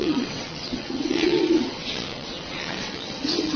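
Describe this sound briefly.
A flock of fantail pigeons cooing, their low, rolling coos repeating and overlapping throughout.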